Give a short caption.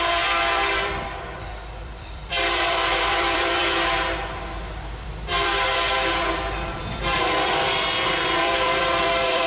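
Diesel freight locomotive's air horn sounding a chord of several tones in a series of about seven blasts, typical of a train signalling at a grade crossing as it approaches. The locomotive's rumble grows louder under the later blasts.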